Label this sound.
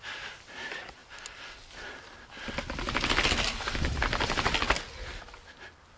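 bicycle freewheel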